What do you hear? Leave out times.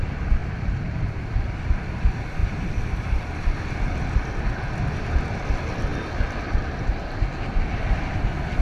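Wind rushing over the microphone of a camera on a moving road bicycle, a steady fluctuating rush, with tyre and street-traffic noise underneath.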